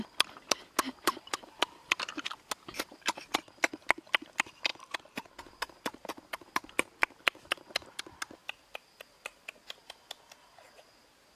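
Close-up eating noises from cooked snails being eaten: a rapid run of sharp, wet clicks, about four or five a second, that thins out and stops near the end.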